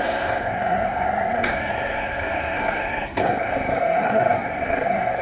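Electric-motor hydraulic pump of a 200 mm HDPE butt-fusion welding machine running with a steady whine as it drives the clamp carriage, with short breaks about one and a half and three seconds in.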